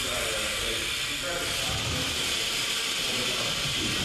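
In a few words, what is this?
bicycle tyres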